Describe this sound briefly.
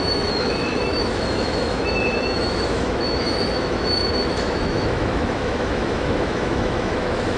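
SEPTA Silverliner IV electric multiple-unit commuter train rolling slowly past, with a steady rumble of wheels on rail and a constant hum.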